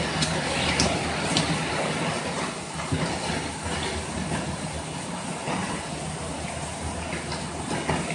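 Knife cutting through a pufferfish on a plastic cutting board, with a few sharp knocks of the blade against the board, the loudest just after the start and another near the end, over a steady low background hum.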